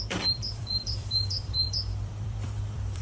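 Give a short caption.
A small bird calling.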